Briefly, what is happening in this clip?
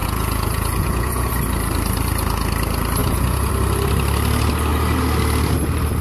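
Massey Ferguson 240 tractor's three-cylinder diesel engine running steadily under load, hauling a heavily loaded sugarcane trolley over a rutted dirt road.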